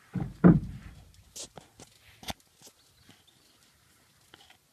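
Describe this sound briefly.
Hoofbeats of a ridden horse.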